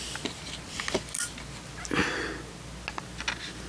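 Handling noise from a Lego figure being picked up and moved: a few sharp plastic clicks and knocks, the loudest about one and a half seconds in, with short soft rustles between them.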